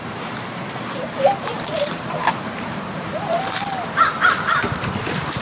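A crow cawing, a quick series of three calls about four seconds in, with a few short sharp clicks around it.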